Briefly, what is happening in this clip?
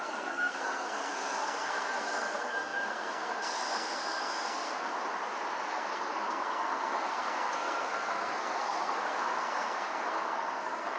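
Steady city traffic noise.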